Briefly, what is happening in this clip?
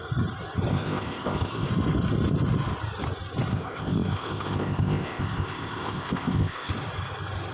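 Motor scooter being ridden: engine and road noise under a gusting rumble of wind on the microphone.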